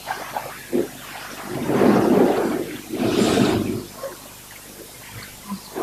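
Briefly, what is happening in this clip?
Heavy breathing close to a microphone.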